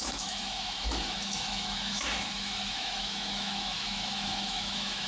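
Tools handled on a workbench as the soldering iron and solder are picked up: a sharp clink at the start with a few lighter clicks, a dull knock over half a second in and another clink about two seconds in, over a steady low hum.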